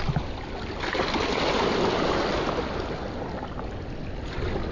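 Water splashing as a white bass is scooped up in a landing net. The splashing swells about a second in and fades over the next two seconds, with a few sharp clicks at the start.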